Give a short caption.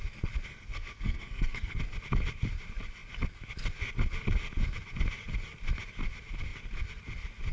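A runner's footfalls and body jolts on a forest trail, picked up by a body-worn GoPro Hero 3 as a steady rhythm of low thumps, with a few sharp clicks.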